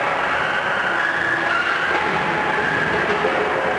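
Combat robots' electric drive and weapon motors whirring, a steady din with a faint high whine that drifts slightly in pitch.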